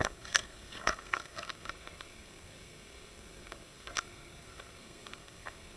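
Lead-head bucktail jig clicking and knocking on a shelly sand bottom, heard underwater: a quick run of sharp clicks in the first two seconds, then a few scattered ones, over a faint steady hum.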